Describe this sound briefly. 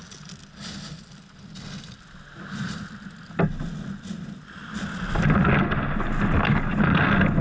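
Small waves washing and draining over a shingle beach around a sea kayak at the water's edge, with wind rumbling on the microphone and scattered knocks and clatters of the boat and pebbles.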